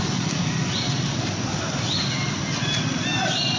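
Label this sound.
ambient rumble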